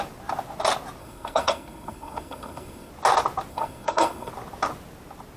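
Irregular clicks and taps of keys being pressed on a handheld label maker, with two louder clicks about three and four seconds in.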